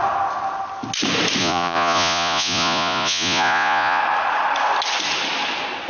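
Kendo sparring: bamboo shinai strike armour or each other with several sharp cracks that echo in the hall. Between the cracks come long, drawn-out kiai shouts from the fencers.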